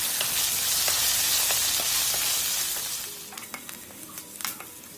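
Garlic, ginger, green chillies and curry leaves sizzling loudly in hot coconut oil while a wooden spatula stirs them in a non-stick pan. About three seconds in the sizzling dies down, leaving scattered sharp clicks and crackles.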